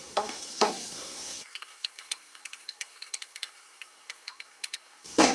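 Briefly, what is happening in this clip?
Chopped onions and tomatoes sizzling in hot oil in a non-stick pot, with a wooden spoon stirring and knocking against the pan in many short clicks.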